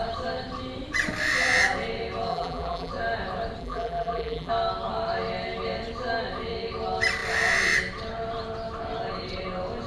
太麻里街, Taimali Township - Funeral chanting and Bird
Street in the village, Funeral chanting, Bird call, Traffic sound